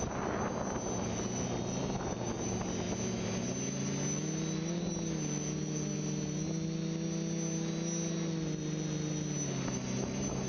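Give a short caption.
Team BlackSheep (TBS) FPV multirotor's electric motors and propellers buzzing close to its onboard GoPro in flight. The pitch rises and falls with the throttle.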